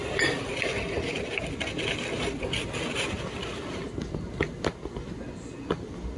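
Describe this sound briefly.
A low hiss of room tone with a few faint sharp clicks and taps.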